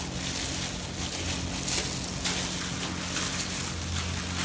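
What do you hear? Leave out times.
Hands pulling part-cooked chicken apart and off the bone, making irregular soft tearing and crackling noises over a low steady hum.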